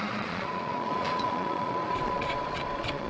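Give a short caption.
Assembly-line noise.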